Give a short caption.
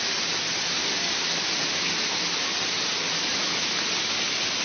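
Waterfall pouring over rocks into a pool, a loud, steady, even rush of falling water.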